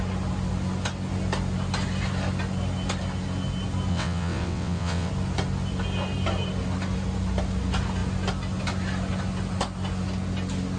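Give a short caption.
Metal spatulas scraping and clacking on a large flat iron griddle as a burger-patty mixture is chopped and mixed.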